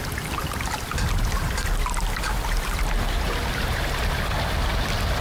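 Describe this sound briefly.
Mountain stream running and trickling over stones, a steady watery hiss, with a few faint high chirps.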